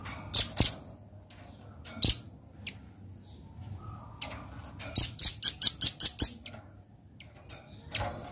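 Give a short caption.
Velvet-fronted nuthatch (rambatan paruh merah) calling.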